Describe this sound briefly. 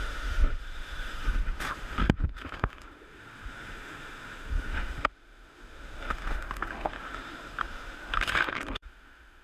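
Running canyon stream water with many sharp knocks and a low rumble that comes and goes.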